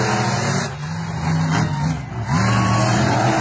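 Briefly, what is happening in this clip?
Monster truck engines running loud.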